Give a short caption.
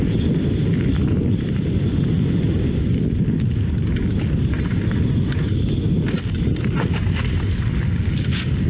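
Mountain bike descending fast on a gravel and rocky trail, heard from a helmet-mounted camera: steady low wind noise on the microphone with tyres crunching over the trail surface.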